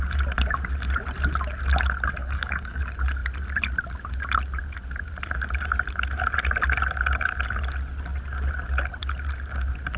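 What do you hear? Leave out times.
Water splashing and lapping around a sit-on-top kayak as it is paddled with a double-bladed paddle, with many small irregular splashes over a steady low rumble.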